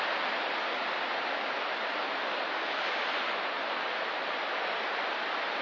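Steady wash of ocean surf: an even rushing hiss with no separate wave breaks standing out.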